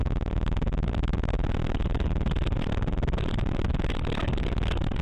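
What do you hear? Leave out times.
Inside a Ford Thunderbird cruising on a motorway at about 148 km/h: loud, steady road, wind and engine noise picked up by the dashcam's microphone, with no change in pace.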